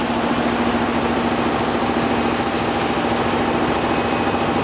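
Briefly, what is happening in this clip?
MIC 18-18-6 PET bottle washing, filling and capping monoblock machine running: a steady, loud mechanical hum over an even hiss, with no break.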